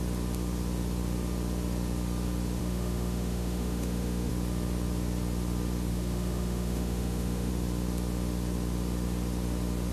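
Steady low electrical hum with a stack of even overtones under a constant hiss, unchanging throughout.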